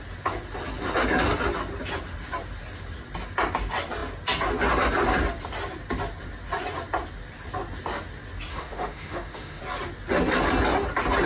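Wooden spatula stirring and scraping chopped onion in a frying pan, in irregular bursts of scrapes and light knocks against the pan, as the onion is sautéed in olive oil. The strongest bursts come about a second in, around the middle, and near the end.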